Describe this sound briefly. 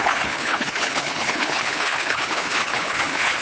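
Fountain water splashing and trickling steadily.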